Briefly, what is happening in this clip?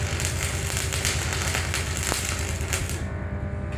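Stick (arc) welding.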